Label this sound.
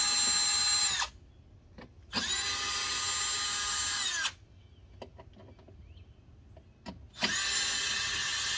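cordless drill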